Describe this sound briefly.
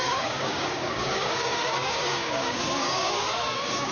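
Several radio-controlled off-road trucks racing together, their motors whining in many overlapping pitches that rise and fall as they accelerate and brake, over the hiss of tyres on dirt.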